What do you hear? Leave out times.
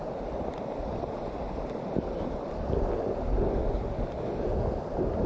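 Wind buffeting the microphone of a moving camera over a steady rushing noise.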